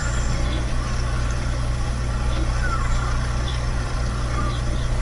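Steady low rumble of outdoor background noise, with only faint scattered sounds above it.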